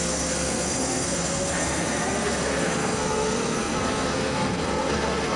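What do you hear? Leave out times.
Taiwan Railway E1000 push-pull electric train moving off, its traction equipment whining in a tone that climbs in two steps as it gathers speed, over a steady rumble of wheels on rail.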